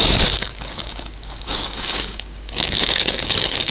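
Plastic crisp packaging crinkling as a single packet is pulled out of a multipack bag. It rustles for the first half second, goes quieter, then rustles again from about three seconds in.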